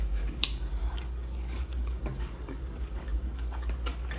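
Close-miked chewing of a sushi piece coated in crunchy red crumbs: a sharp crunch a little over half a second in, then irregular small crunches and mouth sounds.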